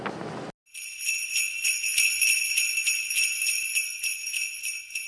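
Sleigh bells jingling, shaken in an even rhythm of about four shakes a second, starting about a second in and fading out toward the end.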